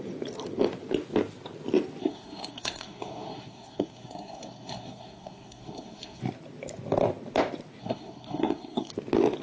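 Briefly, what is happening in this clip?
A person biting and chewing pieces of edible clay, with irregular crisp crunches and several louder bites scattered through.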